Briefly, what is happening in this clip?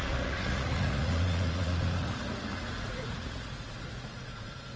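Street sound.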